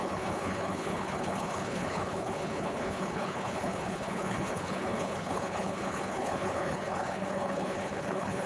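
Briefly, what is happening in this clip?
Kubota rice combine harvester running steadily while harvesting, its diesel engine and threshing machinery a constant drone.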